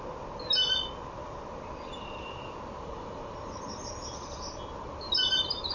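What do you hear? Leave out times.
Woodland songbirds calling and singing: a few short, sharp calls and several quick high trilled phrases.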